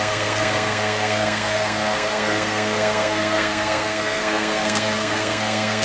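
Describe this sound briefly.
Electric pedestal fan running: a steady mains hum with a whoosh of moving air.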